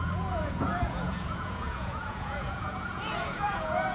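Ambulance siren sounding a fast up-and-down yelp, with a single sharp thump about a second in.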